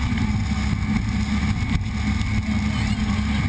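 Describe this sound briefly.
WaveRunner personal watercraft engine running steadily at speed, under the rush of wind and spray on the handlebar-mounted camera, with a few short bursts of rushing noise.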